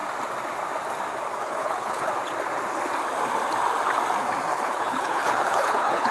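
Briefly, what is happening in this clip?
Steady rushing and gurgling of a small, shallow stream of muddy water flowing along an earth bank, with a few faint small splashes or knocks.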